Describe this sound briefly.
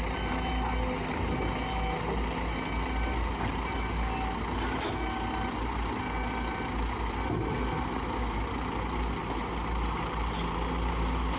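Diesel engines of a CASE CX210B excavator and a dump truck running steadily, with a vehicle backup alarm beeping over them in a steady repeating pattern for much of the stretch.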